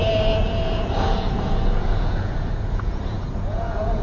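The last stepped echo of a held recited note fading out through a sound system's echo effect. After that, a quiet pause with a low background hum and a couple of faint, brief sounds.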